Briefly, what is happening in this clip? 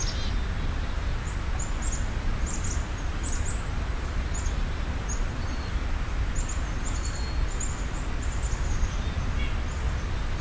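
Steady low background rumble with small birds chirping, short high-pitched chirps repeating irregularly.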